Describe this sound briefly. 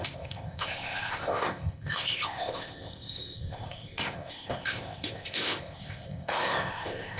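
Metal spatula scraping and knocking against an aluminium kadai as chicken pieces are stirred through a thick tomato and onion masala, in irregular strokes: the kosha stage of slow frying.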